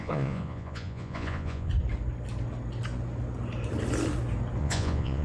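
Eating at a table: scattered clicks and taps of chopsticks and a spoon against bowls and a pan, with chewing, over a steady low hum.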